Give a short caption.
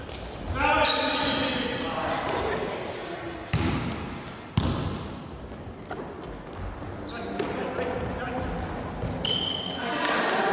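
Basketball being dribbled and bounced on a wooden gym floor, the bounces echoing in a large hall, with short squeaks of sneakers on the floor at times.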